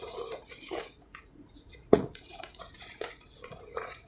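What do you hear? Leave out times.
Hands crushing and crumbling lumps of dry cement in loose cement powder: a crumbly, crackling texture of small crunches.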